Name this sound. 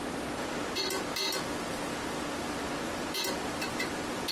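steel BB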